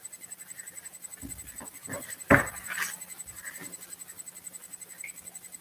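Handling on a tabletop among papers: a few short, soft knocks and scrapes about one to two and a half seconds in, one of them louder, in an otherwise quiet small room.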